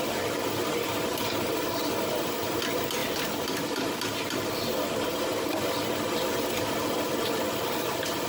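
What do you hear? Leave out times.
Steady rumbling hiss of water boiling in the lower pot of a double boiler.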